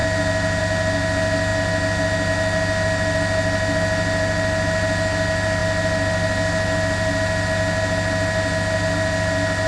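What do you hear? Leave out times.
A steady, unchanging hum made of several fixed tones, some low and some high, over a faint hiss.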